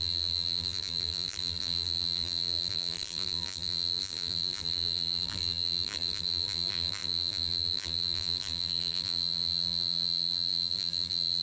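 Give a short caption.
Twig campfire crackling with sharp scattered pops.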